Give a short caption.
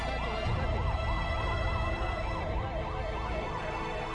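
A fast yelping siren.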